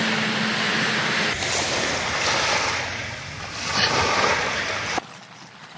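Waves washing onto a beach, the surf rising and falling, with wind on the microphone. It follows a couple of seconds of steady traffic hum and drops suddenly to quieter outdoor ambience near the end.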